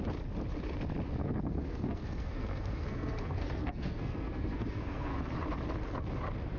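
Wind buffeting the camera microphone of a mountain bike coasting fast downhill, a steady loud rush with a few small knocks from bumps.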